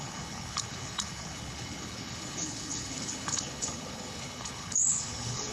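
Outdoor ambience: a steady low rumble with a few sharp clicks and several short high chirps, the loudest chirp about four and a half seconds in.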